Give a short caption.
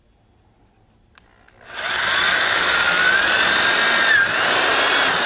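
Electric drill boring through a fiberglass centering ring held in a vise.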